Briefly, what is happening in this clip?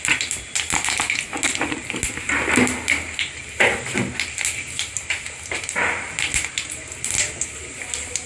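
Panch phoron (Bengali five-spice seeds) spluttering in hot oil in a karai with bay leaves: many quick, irregular crackles and pops as the seeds temper.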